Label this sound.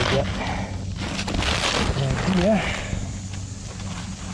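paper nest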